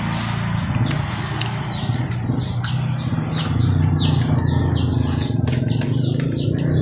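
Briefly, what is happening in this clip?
Small birds chirping over and over in quick, short falling notes.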